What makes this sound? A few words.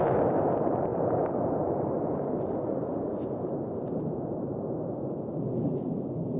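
explosion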